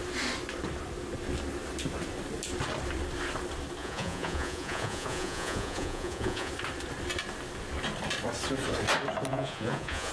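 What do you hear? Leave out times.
Scattered knocks, clicks and clatter of people moving about and handling things in a small room, with low indistinct voices.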